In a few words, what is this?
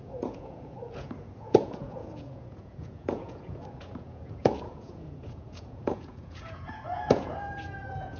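tennis ball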